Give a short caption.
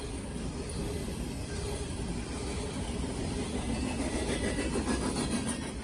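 Empty open-top coal cars of a freight train rolling past at speed, close by: a steady rumble of steel wheels on the rails with a constant hum.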